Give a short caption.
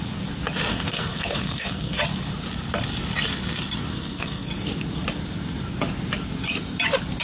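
Food sizzling in a steel pot over a wood fire.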